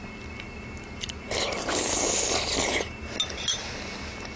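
Eating sounds from a bowl of noodle soup: a slurp lasting about a second and a half, light clinks of chopsticks on tableware before and after it, and a sharp knock with a dull thud near the end.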